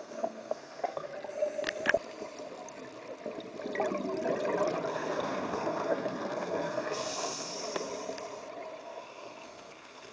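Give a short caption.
Underwater scuba breathing heard through the camera housing: the diver's regulator and exhaled bubbles.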